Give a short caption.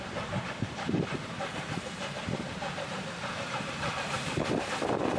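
MÁV class 424 steam locomotive and its vintage coaches passing, with rumbling and wheel clatter that grows louder.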